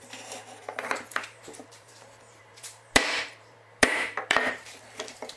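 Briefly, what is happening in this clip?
Jigsaw mounted under a table as a scroll saw, running and sawing through a small piece of pine.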